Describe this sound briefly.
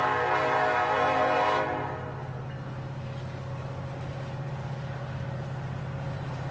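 Approaching diesel locomotive sounding its multi-tone air horn: a long blast, a short one.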